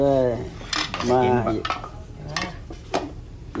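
A metal spoon clinking against bowls, a few separate sharp clinks, between stretches of a person talking.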